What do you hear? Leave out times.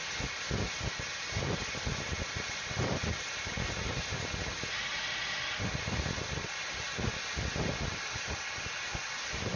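NSWGR C36 class steam locomotive 3642 venting steam in a loud, steady hiss.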